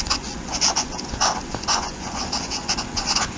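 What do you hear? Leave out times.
Felt-tip marker writing on paper: a quick run of many short strokes as a few words are written out.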